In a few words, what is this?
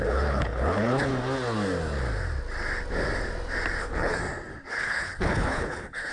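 motorcycle engine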